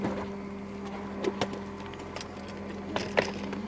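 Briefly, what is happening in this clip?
Steady low hum of an idling car, with a few scattered clicks and knocks.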